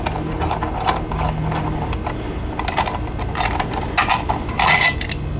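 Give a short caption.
Air filter screws being spun out by hand and handled.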